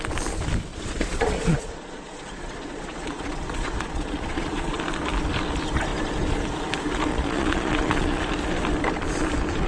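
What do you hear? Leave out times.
Hardtail e-bike riding a forest trail.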